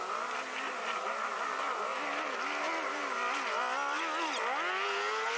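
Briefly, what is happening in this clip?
Engine of a lifted off-road 4x4 revving up and down as it crawls down a rocky trail, its buzzing pitch rising and dipping over and over.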